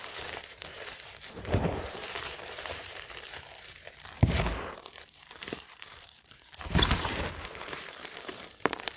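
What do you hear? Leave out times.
Hands squeezing and crushing clumps of dyed gym chalk into powder.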